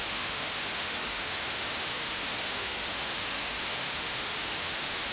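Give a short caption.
Steady hiss of FM receiver noise from an RTL-SDR software radio tuned to NOAA 19's 137.1 MHz APT downlink. The satellite has not yet risen, so there is no signal, only static.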